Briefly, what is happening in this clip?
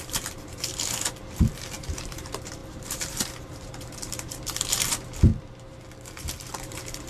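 Foil trading-card pack wrappers crinkling and tearing as packs of Bowman baseball cards are ripped open and the cards handled, in irregular sharp crackles, over a faint steady hum.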